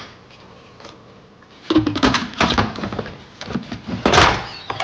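Plastic lid of an electric pressure cooker being set onto the steel pot and twisted shut: a run of clunks, clicks and scraping, the loudest knock about four seconds in, as the lid seats and locks for pressure cooking.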